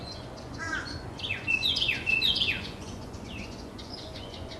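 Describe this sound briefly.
House wren singing.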